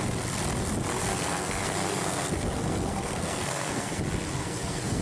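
Hughes 500D helicopter lifting off and climbing away, its turboshaft engine and five-blade main rotor running loud and steady, with wind on the microphone.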